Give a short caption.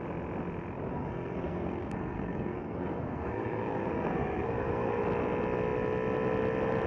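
Honda XRM Fi motorcycle with a 57 mm bore, ridden hard through a speed run, under heavy wind noise on the microphone.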